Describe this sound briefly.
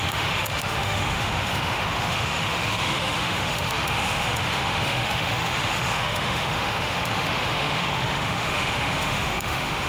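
Twin jet engines of a taxiing Airbus A320-family airliner at low taxi power: a steady whine over a low rumble.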